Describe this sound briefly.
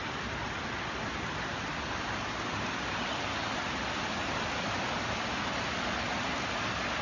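Shallow, rocky mountain creek rushing over cobbles and boulders.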